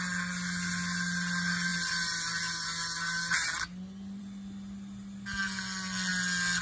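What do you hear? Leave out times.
Dremel rotary tool on a flex shaft running a burr against a nut, grinding it down for clearance: a steady grinding hiss over the motor's hum.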